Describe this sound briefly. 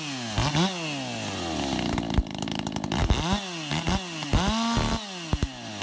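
Echo CS-590 Timber Wolf two-stroke chainsaw bucking a log at full throttle, its pitch sagging and recovering as the chain bites under load.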